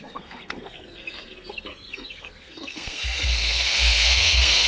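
Rapid, repeated high peeping of chickens and chicks. About three seconds in, a loud, steady sizzle of fish frying in hot oil in a wok takes over.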